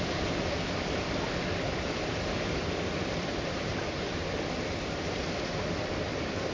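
Steady rush of a fast-flowing river with a low rumble underneath, fading out over the last second.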